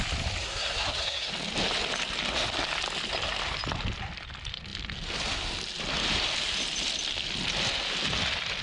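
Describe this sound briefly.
Running shoes crunching and sliding step after step through loose rock scree, a continuous crackle of shifting stones over a low rumble.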